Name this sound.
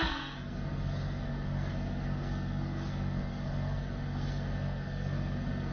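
boat engine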